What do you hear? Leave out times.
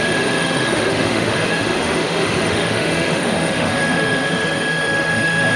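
Helicopter in flight, heard from inside the cockpit: the steady drone of the engine and rotor, with a steady high-pitched whine over it.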